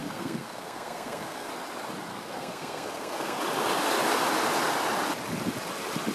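Wind rushing over the microphone outdoors, with a stronger gust about three and a half seconds in that drops off sharply almost two seconds later, and a few low buffeting thumps.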